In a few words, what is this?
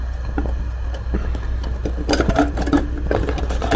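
frying pan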